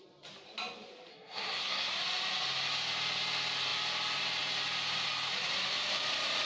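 A couple of light metal clinks at the chrome shower mixer valve, then, about a second in, a sudden loud steady rush of water spraying from the shower into the bathtub, with a faint low hum under it for a few seconds.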